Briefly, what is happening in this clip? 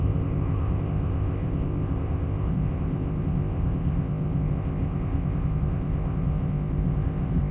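Steady low drone inside a moving lorry's cab: the diesel engine's hum and road rumble at an even motorway speed.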